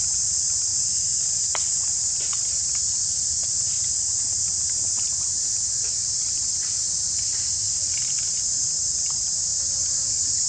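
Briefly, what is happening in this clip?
Steady, high-pitched drone of an insect chorus in tropical woodland, unbroken and even throughout.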